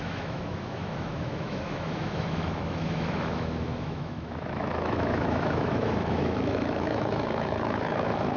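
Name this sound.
engine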